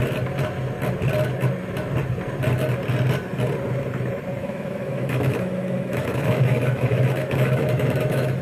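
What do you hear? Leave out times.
Handheld electric mixer running steadily, its beaters whipping egg whites and hot sugar syrup into a marshmallow-like frosting.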